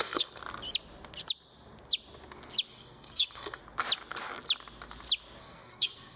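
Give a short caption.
A hatching chicken chick peeping from inside its pipped egg.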